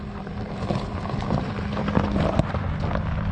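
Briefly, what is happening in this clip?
A vehicle engine idling steadily with a low, even hum.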